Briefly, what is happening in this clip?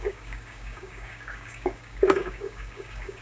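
Wooden spatula stirring and scraping a frying onion-and-spice masala around the base of a large aluminium pot, with irregular scrapes and knocks.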